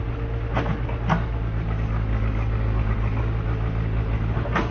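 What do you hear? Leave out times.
Case 580C backhoe's engine running steadily as the backhoe digs.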